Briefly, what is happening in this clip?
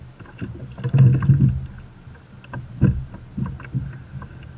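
Irregular knocks and thumps on a plastic sit-on-top kayak as a ray is handled and unhooked on board, with water sloshing at the hull.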